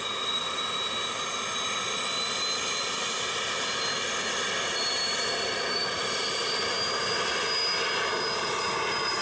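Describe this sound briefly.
The twin Pratt & Whitney Canada PW615F turbofans of a Cessna Citation Mustang (Citation 510) jet run with a high whine.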